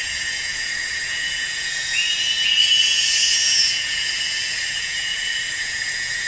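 Steady high-pitched chorus of forest insects, with a call that rises and then holds, repeating about every four to five seconds.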